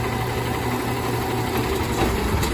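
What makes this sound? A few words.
garbage truck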